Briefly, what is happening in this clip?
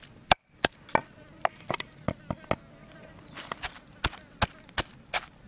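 Knife chopping food on a wooden cutting board.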